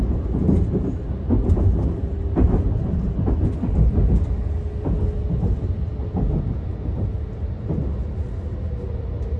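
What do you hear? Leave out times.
Running noise inside a 285-series Sunrise Express sleeper train in motion: a steady low rumble of wheels on rails with a faint steady whine.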